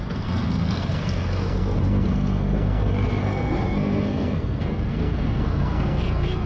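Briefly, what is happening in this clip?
Road traffic close by: truck and car engines running steadily.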